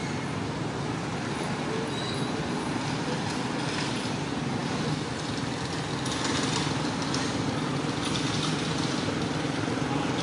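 Steady outdoor background noise: a continuous low rumble with hiss and no distinct event.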